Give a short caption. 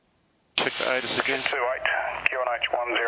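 Voice transmission over the aircraft's VHF radio, heard through the intercom audio feed.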